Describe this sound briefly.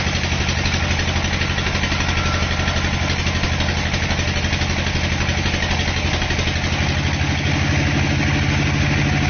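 Large sawmill band saw running steadily while it rips a dry teak log lengthwise, a loud continuous machine drone with the hiss of the blade in the wood.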